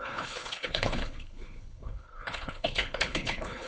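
Typing on a computer keyboard: a quick, uneven run of soft key clicks.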